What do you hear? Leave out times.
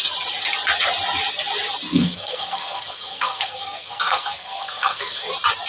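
Onion pakoda batter, just dropped in, deep-frying in hot oil in a kadhai: a faint steady sizzle with irregular sharp pops and crackles.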